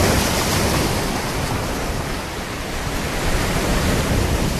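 Sea waves breaking and washing onto the shore, a steady rushing noise of surf.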